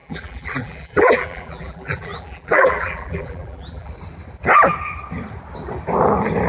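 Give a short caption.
Dogs barking while they play together.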